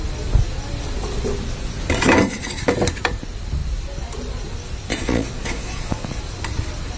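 Chunks of raw potato dropped one by one into a frying pan of dry noodles and tomato pieces: several separate knocks and clatters against the pan, the loudest about two seconds in.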